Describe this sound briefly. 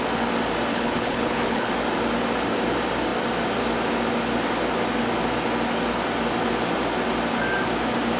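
Steady hum and air noise of running laboratory equipment.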